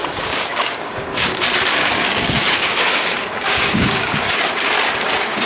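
Newspaper and masking tape being pulled and crumpled off a car bumper after spray painting: a dense run of paper crinkling and tearing, busier from about a second in.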